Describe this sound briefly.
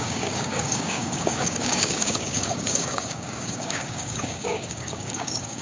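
Dogs playing and scuffling on grass, faint, with a few brief whines and scattered small scuffling clicks over a low outdoor hiss.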